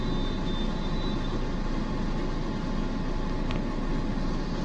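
Steady low rumble of a car's engine and the surrounding street traffic, heard from inside the car as it idles and creeps in slow traffic.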